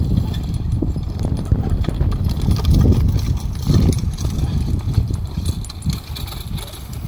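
Work horses walking and pulling spring-tooth harrows over ploughed soil: irregular hoof steps with the clatter of harness and harrow, over a steady low rumble of wind on the microphone.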